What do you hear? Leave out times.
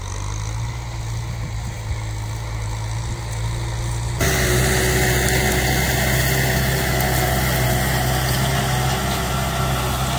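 Kubota farm tractor's diesel engine running steadily under load while pulling a plough through dry soil.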